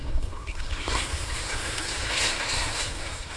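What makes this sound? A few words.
liquid pouring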